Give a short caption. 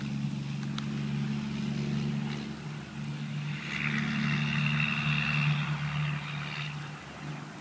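Steady low engine drone from an unseen motor.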